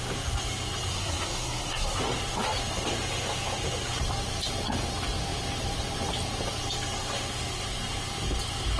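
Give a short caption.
Close-miked eating sounds.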